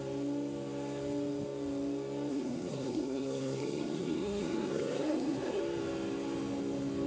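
Stand-on zero-turn mower's engine running steadily under load while mowing, a constant hum with slight shifts in pitch.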